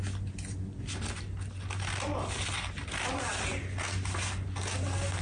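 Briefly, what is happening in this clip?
Scissors snipping through a sheet of mulberry paper (Jen Ho), with the paper crinkling as it is handled: an irregular string of short snips and rustles.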